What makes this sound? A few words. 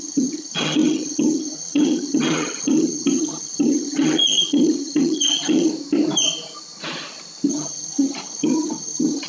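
marker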